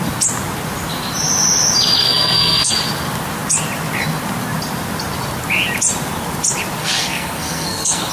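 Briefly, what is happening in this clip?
Bird calls.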